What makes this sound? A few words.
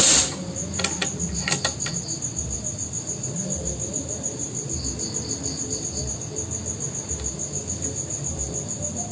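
air rifle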